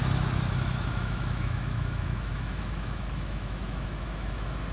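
Engine of a passing motor vehicle, a low rumble that fades away over the first couple of seconds and then settles into a quieter steady rumble.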